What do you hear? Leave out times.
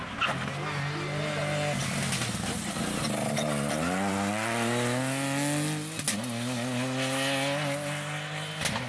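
Ford Fiesta rally car engine revving hard at full throttle, its pitch climbing repeatedly through the gears and dropping sharply on gear changes and lifts for corners, with a few brief dips as the car passes.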